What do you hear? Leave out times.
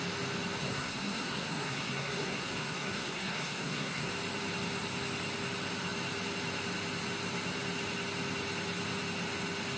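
Smoke evacuator drawing air through a nozzle held at the skin during CO2 laser ablation: a steady rushing noise with a low hum under it.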